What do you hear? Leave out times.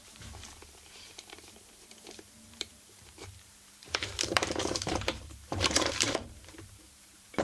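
Workshop handling noise from a dismantled two-stroke chainsaw and hand tools on a workbench.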